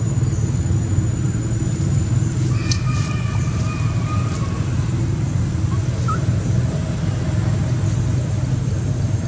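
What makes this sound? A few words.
vehicle engine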